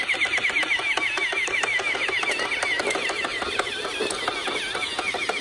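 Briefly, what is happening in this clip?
Battery-powered toy combine harvester running.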